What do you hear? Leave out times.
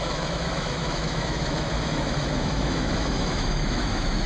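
ALCO WDM3D diesel locomotive passing at speed in heavy rain.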